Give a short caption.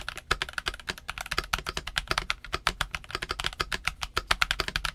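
Fast, continuous typing on a Cidoo ABM084 mechanical keyboard fitted with Cidoo Matte switches and DS PBT Cherry keycaps: a dense, steady stream of keystrokes with no pauses.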